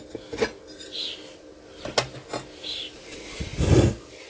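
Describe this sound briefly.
Hand handling of a solar charge controller's plastic cover as it is unclipped and lifted off: a series of light clicks and knocks.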